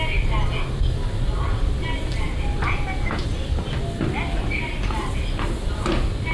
yokohama, subway entrance
In a staircase leading down to the subway. The sound of the moving staircases and a repeated signal plus automatic voice.
international city scapes - topographic field recordings and social ambiences
July 2011